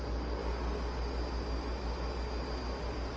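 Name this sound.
turboprop engine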